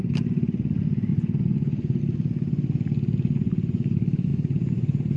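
A small engine running steadily, a low, fast-pulsing drone, with a single short click about half a second in.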